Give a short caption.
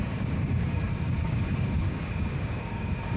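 InterCity 125 Class 43 power car's diesel engine working as the high speed train pulls away, a steady high whine over the rumble of engine and wheels.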